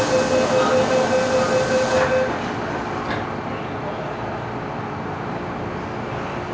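MTR M-Train door-closing warning: a rapid steady-pitched beeping, about four beeps a second, that stops about two seconds in as the doors shut with a short knock. After that, the steady running noise of the train car.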